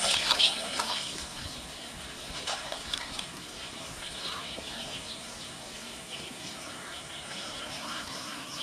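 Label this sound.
water splashing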